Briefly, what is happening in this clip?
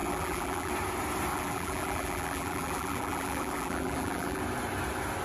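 Tractor-driven paddy threshing machine running steadily: a dense mechanical drone from the engine and the spinning threshing drum.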